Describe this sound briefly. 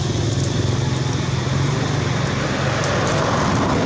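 A motor vehicle passing at a distance.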